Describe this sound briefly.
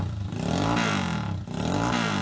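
Honda EX5 Class One engine with a 58 mm bore, running through an aftermarket exhaust and revved in quick, repeated throttle blips that rise and fall in pitch.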